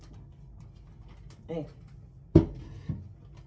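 A metal cooking pot set down on a hard surface with one sharp knock, followed by a lighter knock about half a second later, amid faint handling clicks of a plastic zip bag.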